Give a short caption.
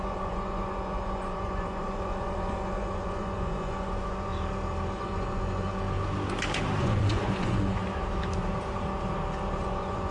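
Steady mechanical hum of several even tones.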